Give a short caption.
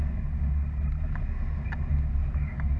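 Wind rushing over a camera microphone in paraglider flight: a loud, steady low rumble of buffeting air, with a faint wavering high whistle on top.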